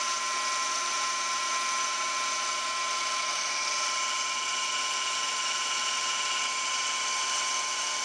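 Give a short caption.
Homebuilt 2x72 belt grinder running unloaded, its belt going over a hollow-grinding contact wheel made from an industrial cart wheel on a water pump bearing: a steady whine over belt hiss.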